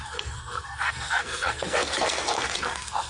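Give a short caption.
Rustling and brushing through tall wet grass.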